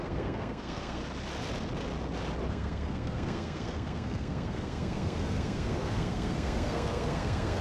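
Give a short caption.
Wind buffeting the microphone of a bicycle-mounted camera while riding.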